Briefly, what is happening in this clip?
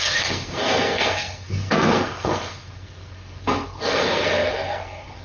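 Rustling of plastic packaging wrap being handled.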